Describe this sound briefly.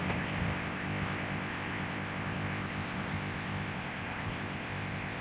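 Wind blowing across the microphone.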